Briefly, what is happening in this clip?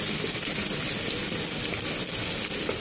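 Chopped onion sizzling in hot oil in a metal karahi over a wood fire, with a metal spatula stirring and scraping against the pan, giving scattered sharp ticks over the steady sizzle.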